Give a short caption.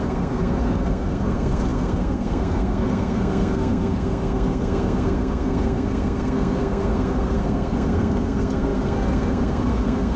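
Opel Blazer cruising at highway speed, around 100 km/h, heard from inside the cabin: a steady mix of engine drone, tyre roar and wind noise.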